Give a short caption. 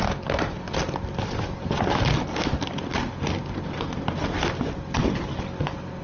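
White embroidery stabilizer being torn and peeled away from felt by hand: faint papery tearing and rustling in short bursts, with a few sharp crackles.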